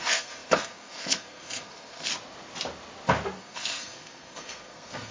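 Light clicks and knocks of small metal parts and hand tools being handled and set in place, about a dozen at irregular spacing.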